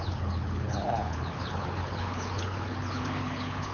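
Birds chirping in quick, short, high notes, over a steady low hum.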